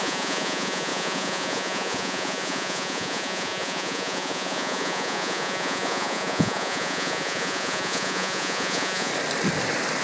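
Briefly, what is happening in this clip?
Rain mixed with small hail falling steadily, a constant hiss of drops hitting the pavement and splashing into a pickup truck's water-covered load bed.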